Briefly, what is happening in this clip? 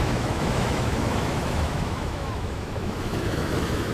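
Sea waves washing gently: a steady rush of water that swells and eases softly.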